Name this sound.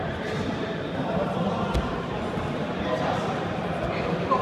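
crowd voices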